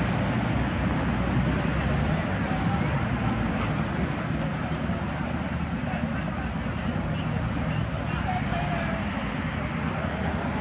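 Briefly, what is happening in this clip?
Road traffic on a street, a steady rumble of passing vehicles.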